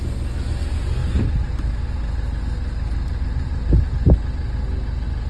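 Car engine idling, heard from inside the cabin as a steady low rumble. Two dull thumps come close together about three and a half seconds in.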